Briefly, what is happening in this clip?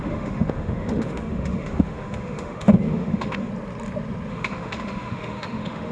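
Underwater hockey play heard underwater through the camera housing: a steady, muffled rumble and hiss of the pool water with scattered sharp clicks and knocks, several of them loud.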